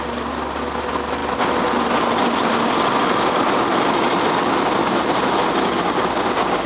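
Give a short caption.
1952 Chevrolet pickup driving, heard from inside the cab: steady engine and road noise with rattles and a few sharp clicks.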